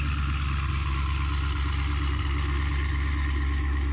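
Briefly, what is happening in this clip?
Chevrolet Camaro SS V8 remote-started on a semi-cold start.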